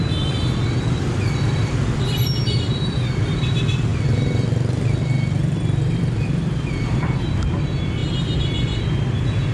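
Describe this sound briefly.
Steady city street traffic noise, a constant low engine hum, with short high-pitched tones scattered throughout.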